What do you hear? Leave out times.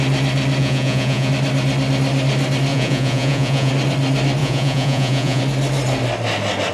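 Concrete block machine running a production cycle.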